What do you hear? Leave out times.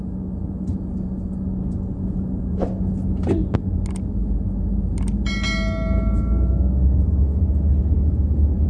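Car engine hum and road rumble heard inside the cabin of a Mitsubishi Xpander while driving.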